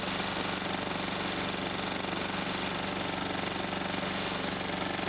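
TG2700 portable generator's petrol engine running steadily at constant speed with a rapid, even firing beat, fed from a home-made prototype fuel-saving tank through its carburettor.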